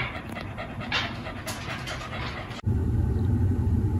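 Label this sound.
dog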